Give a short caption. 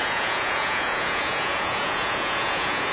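MD 902 Explorer NOTAR helicopter descending and landing. Its main rotor and turbines make a loud, steady rushing noise with a faint high whine over it.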